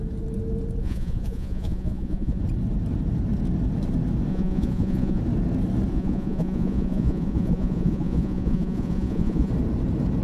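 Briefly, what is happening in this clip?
Inside the cabin of a Hawaiian Airlines Airbus A330 on landing.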